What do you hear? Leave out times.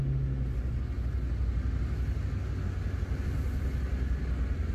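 Engine and road noise of a moving car: a steady low rumble, its engine note shifting a little as the car slows and speeds up.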